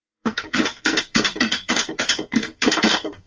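Metal push-buttons on a touch-tone payphone keypad pressed about a dozen times in quick succession, giving bare clicks with no touch tones. The keypad has been disabled by the payphone controller after the first three digits.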